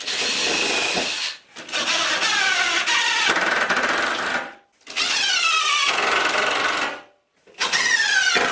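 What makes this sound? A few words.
cordless drill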